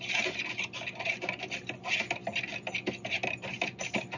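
Metal spoon stirring coffee in a paper cup: a rapid, continuous run of scraping and light clicks against the cup's sides and bottom.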